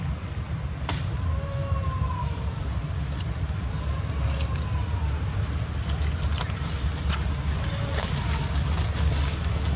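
Outdoor ambience over a low steady rumble: a short arched call repeats every three seconds or so, with high chirps between, and a few sharp crackles of dry leaves underfoot.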